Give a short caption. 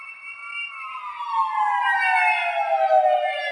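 An emergency vehicle siren wailing: one long tone that swells in and climbs slightly.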